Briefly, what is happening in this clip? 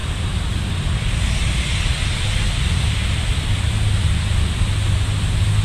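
Wind noise on the microphone, a steady rushing hiss over a constant low rumble.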